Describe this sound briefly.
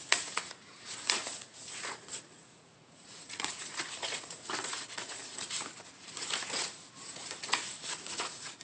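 Paper and card pages of a handmade junk journal being turned and handled.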